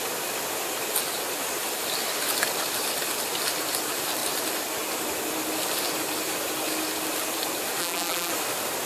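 Steady outdoor background hiss with a few faint clicks and ticks in the first half.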